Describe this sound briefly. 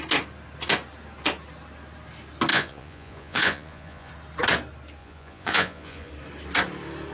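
Old single-cylinder horizontal diesel engine with a heavy flywheel, giving sharp single firing cracks at a slow beat.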